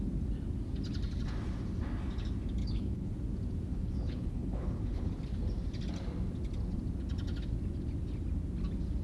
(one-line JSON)
{"title": "青螺村, Huxi Township - In the square", "date": "2014-10-21 17:30:00", "description": "In the square, in front of the temple, Birds singing, Small village\nZoom H2n MS +XY", "latitude": "23.60", "longitude": "119.65", "altitude": "4", "timezone": "Asia/Taipei"}